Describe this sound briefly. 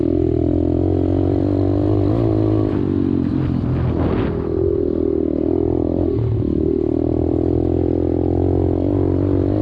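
125cc dirt bike engine running while riding a trail, its pitch rising and falling with throttle and gear changes.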